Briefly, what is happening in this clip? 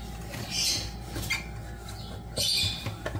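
Damp microfibre cloth wiping the plastic housing of a juicer/blender base: faint, brief rubbing swishes, about four strokes.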